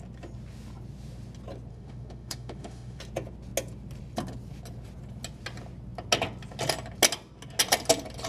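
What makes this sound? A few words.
wire handling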